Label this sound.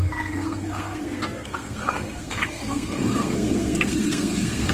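dog licking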